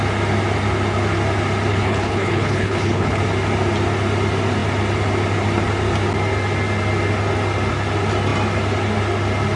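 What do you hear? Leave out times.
Induction hob running under a pot.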